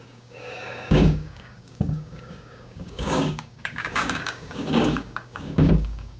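A heavy cardboard slipcase holding two hardcover books thumps down on a table twice, about half a second in and again near the end. Between the thumps there is scraping and rustling as the tightly fitting books are worked at inside the case.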